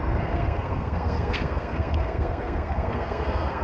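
Steady background noise: a low rumble under an even hiss, with a few faint ticks.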